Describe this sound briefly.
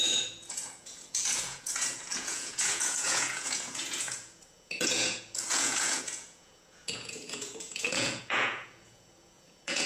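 Ice cubes clattering in a stainless steel pot as they are grabbed by hand.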